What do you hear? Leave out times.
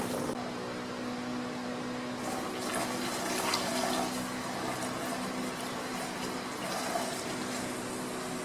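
Engine coolant (antifreeze) running in a thin stream from the radiator drain valve and splashing into a drain pan.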